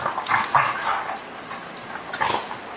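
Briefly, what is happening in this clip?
Two dogs, a Labrador retriever and a smaller dog, play-fighting and giving short growls, yips and barks in scattered bursts.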